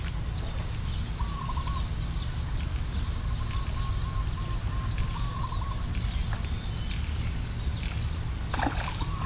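Birds chirping in short repeated calls over a steady low rumble, with a few faint clicks.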